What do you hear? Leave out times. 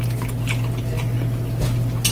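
A person chewing food with faint, scattered wet mouth clicks, over a steady low hum.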